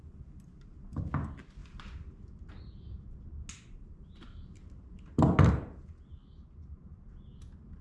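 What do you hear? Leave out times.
Hands working a wire and adhesive pads into the channel of a Power-Pole shallow-water anchor: three heavier knocks and scuffs.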